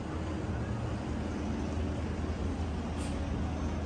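Street traffic with the steady low hum of a bus engine running close by, over the general noise of the road.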